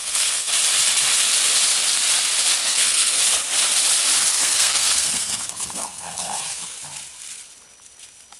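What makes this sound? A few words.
rustling leaves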